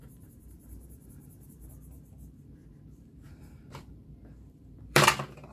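Marker scratching on paper as a letter is coloured in on a game sheet, then a small click about four seconds in and a loud short clatter near the end as an alphabet die is dropped through a dice tower.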